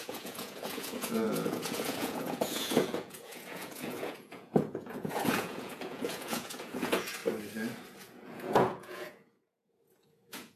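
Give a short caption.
Cardboard packaging rustling and scraping as a toy prop wand is worked free and lifted out of its box, with a few sharp knocks of plastic and cardboard.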